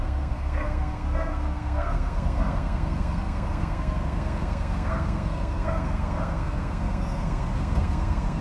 405 N Drake Avenue - 405 N Drake Ave., house demolition
demolition of Shirleys house, abandoned since 2005, burnt out 2010, my dogs, Sophie and Shirley barking
IL, USA, 17 July 2010